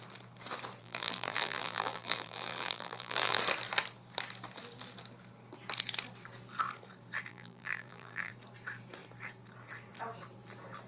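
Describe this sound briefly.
Potato chips being bitten, crunched and chewed close to the microphone, with crisp clicks and crackles throughout.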